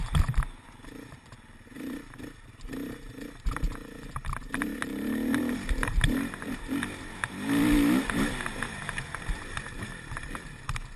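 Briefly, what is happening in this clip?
Enduro dirt bike engine revving up and dropping back repeatedly under changing throttle as it is ridden along a dirt trail.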